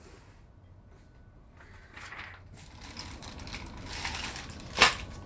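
Plastic wrapping crinkling and cardboard rustling as a boxed ceramic marine toilet and its bagged parts are unpacked, building up after a quiet start, with one sharp loud crackle about five seconds in.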